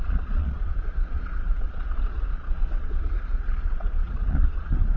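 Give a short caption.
Kayak paddle strokes in lake water beside an inflatable kayak, the blades dipping and splashing, with a low wind rumble on the microphone.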